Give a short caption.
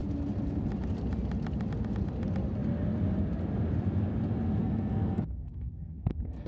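Airliner's turbofan engines and runway rumble heard loud from the cabin over the wing during landing, with a faint rising engine whine.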